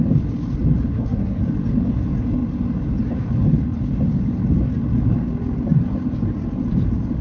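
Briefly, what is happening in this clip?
Steady low rumble of a passenger train running along the track, heard from inside the carriage.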